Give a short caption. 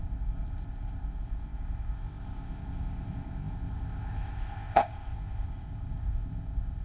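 Steady low rumble of road and engine noise heard inside a moving car's cabin.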